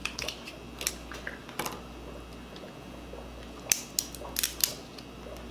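Kitchen scissors snipping through a shellfish shell, then the shell cracking and crackling as it is pulled apart by hand: scattered sharp clicks, with a burst of loud cracks about four seconds in.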